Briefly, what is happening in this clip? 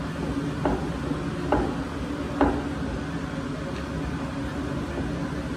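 Puri frying in hot oil in a steel kadai over a gas burner: a steady hiss with a faint hum.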